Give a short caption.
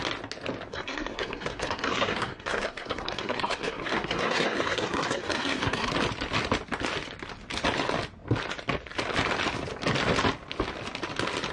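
Plastic parts bags and a clear plastic kit tray crinkling and crackling as they are handled, with irregular sharp clicks and rustles.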